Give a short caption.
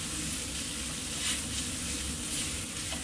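Spaghetti and shredded king oyster mushroom sizzling steadily in butter and oil in a nonstick pan while a spatula stirs and tosses it, with a few light taps and scrapes of the spatula against the pan.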